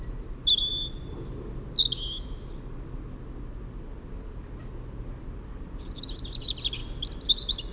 Millbank, Westminster, London, UK - A Robin in a tree.
I just acquired a parabolic reflector and wanted to try recording this Robin I hear everyday at work. It sits in the same tree without fail, every morning and evening. (and sometimes all day) Recorded into mixpre6 with Mikro-Usi